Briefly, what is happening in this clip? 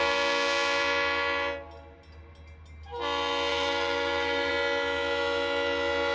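Diesel locomotive's air horn sounding two long blasts, each a steady chord of several tones.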